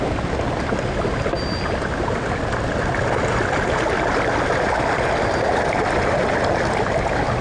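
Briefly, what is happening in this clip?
Water lapping and sloshing against a small fishing boat's hull as the boat moves along the bank.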